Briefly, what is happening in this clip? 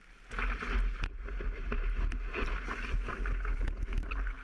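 Wind rumbling on an action camera's microphone, with water rushing and splashing around the camera as it rides a surfboard through white water.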